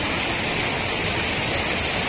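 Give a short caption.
Rocky stream rushing over stones and a small cascade: a steady, unbroken rush of water.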